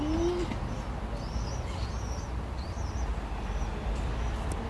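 A small songbird singing: short, high chirps repeating irregularly every half second to a second, over a steady low rumble of outdoor background noise.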